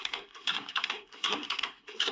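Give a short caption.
Rapid, irregular clicking and light metallic clatter of hand tools and small parts being worked.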